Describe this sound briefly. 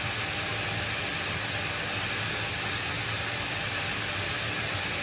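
Dyson V7 cordless stick vacuum's motor running steadily on its high power setting, a loud rush of air with a steady high-pitched whine, drawing air through its cyclone intake.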